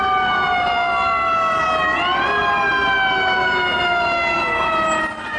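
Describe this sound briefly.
FDNY fire apparatus sirens wailing.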